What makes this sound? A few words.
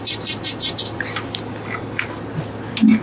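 nail drill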